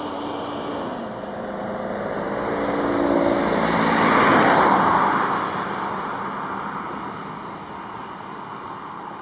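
Large jet air tanker flying low overhead: an engine whine falling in pitch at first, then the rush of the jet engines building to loudest about halfway through and fading away as it passes.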